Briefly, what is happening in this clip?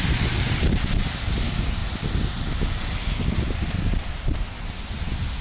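Wind buffeting the camera's microphone outdoors: a loud, steady rushing noise with no break.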